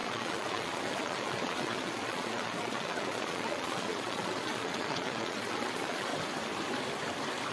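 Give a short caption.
Steady rush of a stream flowing.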